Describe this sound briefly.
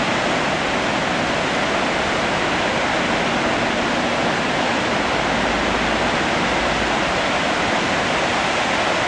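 Marmore Falls, a tall tiered waterfall, pouring down just after its water has been released for the opening: a steady, even rushing of falling water with no breaks.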